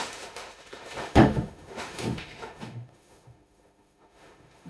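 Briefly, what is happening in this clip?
Plastic wrapping rustling as it is pulled off a footstool cushion.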